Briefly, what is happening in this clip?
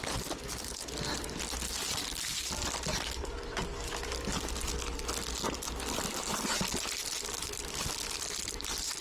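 Plastic packaging of fishing lures crinkling and rustling as the packs are handled and hung on display hooks.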